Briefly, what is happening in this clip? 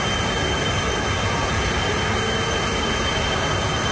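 25,000 hp jet truck's jet engine running with its afterburner flaming.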